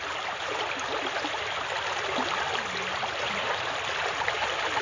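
Steady rush and trickle of shallow running water.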